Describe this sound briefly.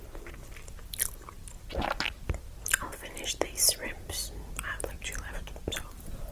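Close-miked chewing and biting of ravioli and shrimp, with many irregular wet mouth clicks and smacks.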